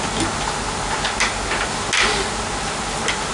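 A few faint, irregularly spaced light clicks and knocks over quiet room tone, the sharpest about two seconds in.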